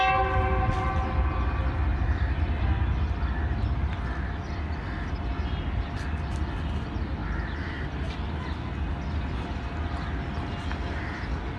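A GEU-40 diesel-electric locomotive's multi-tone horn ends a long blast just after the start and briefly rings on. It is followed by the locomotive's steady low rumble as it slowly draws its train forward.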